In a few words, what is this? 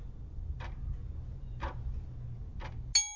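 clock ticking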